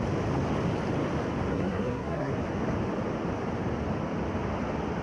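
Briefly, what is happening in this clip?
River rapids rushing steadily around a whitewater raft, heard from close on the raft, with wind buffeting the microphone.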